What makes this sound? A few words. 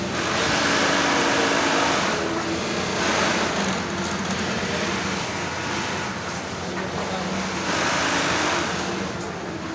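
sewing machine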